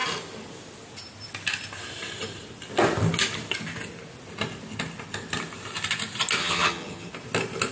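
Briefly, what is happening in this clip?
Metal tweezers and a pointed tool clicking and scraping against the pins of a desoldered through-hole IC and the circuit board, irregular small taps and scrapes as the freed pins are checked and the chip is pried at its edge.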